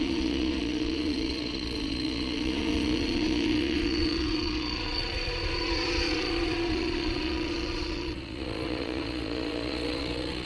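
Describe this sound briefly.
Electric RC model helicopter, an Align T-Rex 600 ESP in a Hughes 500E scale fuselage, flying.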